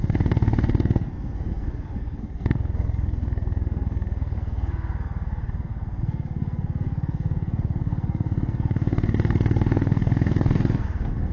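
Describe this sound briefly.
Honda GB350's air-cooled 348 cc single-cylinder four-stroke engine and exhaust under way, pulling at a steady cruising throttle.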